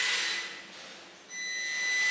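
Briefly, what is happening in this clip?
Walkera QR Spacewalker toy octocopter's eight small electric motors and rotors whining, the pitch wavering up and down with throttle.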